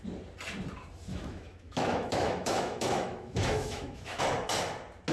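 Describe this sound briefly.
Irregular knocks, thumps and scrapes from sheets of cement board being handled and set down in a bare room.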